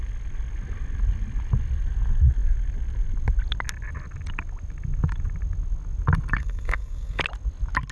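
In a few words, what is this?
water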